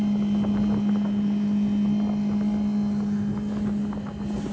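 Motor of a rigid inflatable tender boat running at a steady speed, a loud even hum.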